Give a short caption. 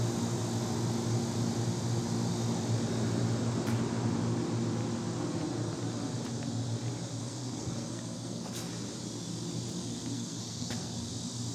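Central air-conditioning outdoor unit running, its compressor giving a steady low hum under the rush of the condenser fan.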